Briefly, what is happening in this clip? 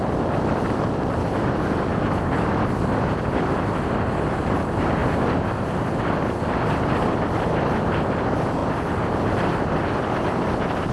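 Wind buffeting the microphone over choppy water rushing past a moving boat.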